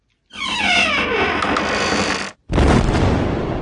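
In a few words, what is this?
laughter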